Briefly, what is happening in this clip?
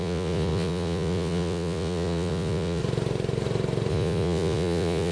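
John Deere SRX75 ride-on mower running steadily as it is driven through tall dry grass.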